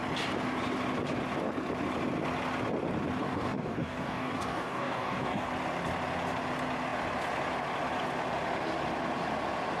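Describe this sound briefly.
A Sterling AT9500 dump truck's Caterpillar C12 diesel engine running with a steady hum while the dump body is lowered, with a few sharp clicks scattered through it.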